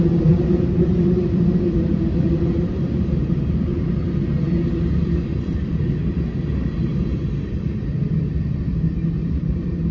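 Covered hopper cars of a CSX freight train rolling past with a steady low rumble and hum, fading as the end of the train goes by.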